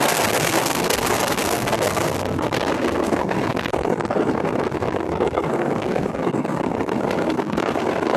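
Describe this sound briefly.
Bass Cat bass boat under way: its outboard motor runs steadily beneath a loud rush of wind and water.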